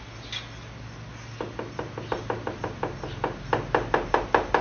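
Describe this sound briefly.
Rubber mallet tapping ceramic stair tiles to bed them down and set them level.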